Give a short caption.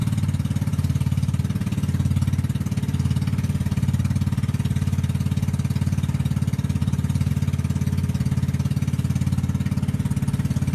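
A small boat's engine running steadily while under way, a loud, even low drone with a fast pulse that does not change.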